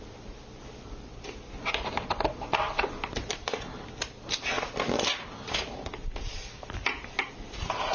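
Plastic LEGO Technic parts clicking and clattering as they are handled and pressed together, starting about one and a half seconds in and going on as a busy run of short clicks.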